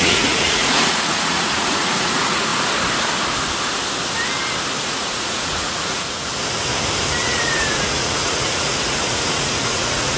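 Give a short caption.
Waterfall rushing in a steady, even noise.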